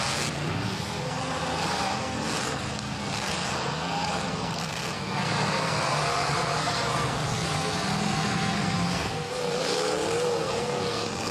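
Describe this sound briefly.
Several demolition derby cars racing hard on a dirt track, their engines revving up and down in a shifting chorus, with occasional knocks.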